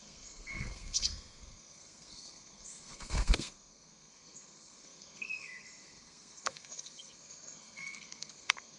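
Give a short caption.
Birds at a platform feeder tray.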